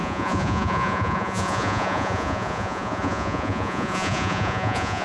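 Ice hockey play heard from the stands of an indoor rink: a steady arena hum with skating, a dull thud about half a second in, and a few sharp knocks of sticks or puck later on.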